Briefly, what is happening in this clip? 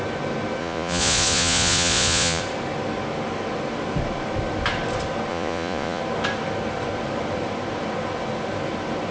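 Arc welding a sprocket to its flange.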